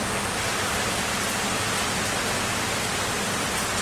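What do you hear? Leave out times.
Heavy rain falling steadily, an even dense hiss.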